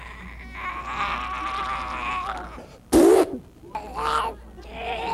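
A man making drawn-out, strained vocal groans and wails, with a short loud outburst about three seconds in.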